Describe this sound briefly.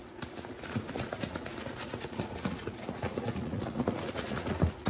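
Rubber-gloved hands squishing, rubbing and patting a thick, gritty wet paste of grout and cleaning powder in a plastic tub.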